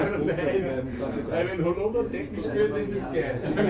Alt-Urfahr, Linz, Österreich - sonnenstein-buffet
sonnenstein-buffet, linz-urfahr